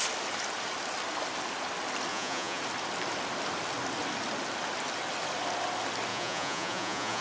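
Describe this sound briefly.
Steady rush of river water flowing below a stone railway viaduct, with four short, sharp clicks spread through it.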